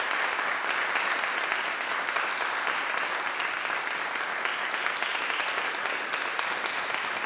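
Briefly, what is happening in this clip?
Audience applauding steadily after a live performance.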